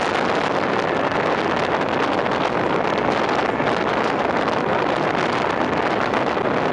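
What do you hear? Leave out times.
Fire pump-tanker truck driving through town, heard from outside the cab: steady rushing wind on the microphone over the truck's engine and road noise.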